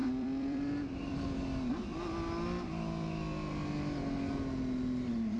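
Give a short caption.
Motorcycle engine running at road speed, with wind rushing over the action camera's microphone.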